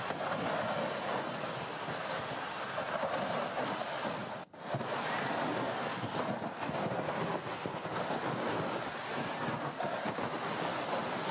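Steady rushing, crunching noise of a small tracked vehicle travelling over snow, mixed with wind on the microphone; it cuts out for a moment about four and a half seconds in.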